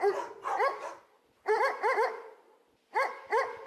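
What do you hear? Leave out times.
Dogs barking repeatedly.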